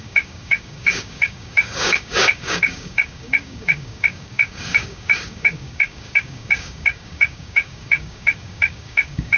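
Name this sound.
turn signal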